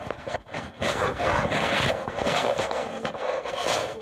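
Handling noise on a phone's microphone: fingers rubbing and scraping over it in uneven bursts, with a sharp knock about two seconds in.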